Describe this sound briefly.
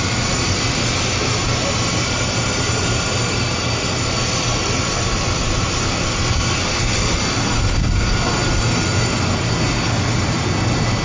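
An engine running steadily, with a steady high whine over the drone.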